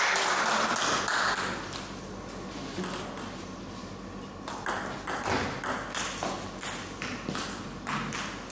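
Table tennis rally: the ball is struck by the paddles and bounces on the table, a quick run of about a dozen sharp ticks at roughly three a second, starting about five seconds in and ending near the end. Before it, a loud wash of noise from the hall fades away over the first two seconds.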